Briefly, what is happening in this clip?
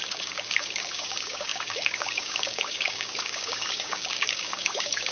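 Spring water trickling and splashing steadily as thin streams from a pipe fall into a stone-walled pond.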